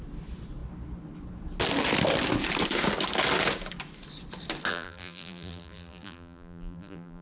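Thin plastic bag of shredded lettuce crinkling for about two seconds as it is handled, followed by a single sharp click a little later.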